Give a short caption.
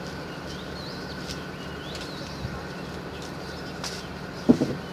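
Distant diesel locomotive of an approaching train, its engine humming steadily, with birds chirping now and then.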